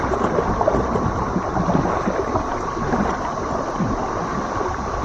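Steady wash of river water splashing and moving around a kayak, with many small splashes throughout.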